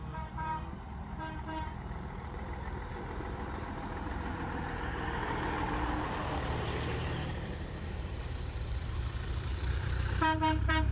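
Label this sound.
vintage vehicles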